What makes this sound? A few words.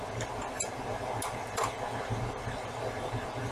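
kitchen utensils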